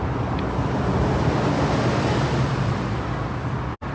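Steady rushing background noise with a low hum underneath.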